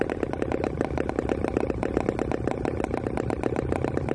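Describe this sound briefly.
Miniature V-twin petrol model engine running with rapid, even firing, a sign that both cylinders are firing evenly at even temperatures.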